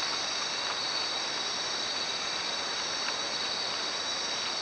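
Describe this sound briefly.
A steady chorus of night insects, a continuous high-pitched trilling drone, with a few faint scattered clicks.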